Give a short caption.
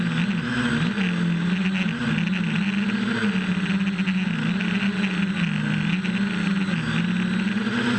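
FPV quadcopter's electric motors and propellers buzzing in flight, heard close from the onboard camera. The pitch wavers up and down with the throttle as it climbs.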